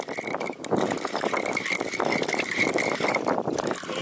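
Fishing reel being cranked fast, a dense run of rapid clicks from about a second in until near the end, as a small hooked fish is reeled in.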